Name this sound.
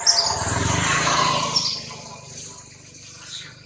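bird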